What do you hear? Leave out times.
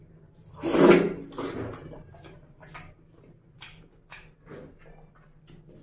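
Close-up mouth sounds of a person eating rice and mutton curry by hand.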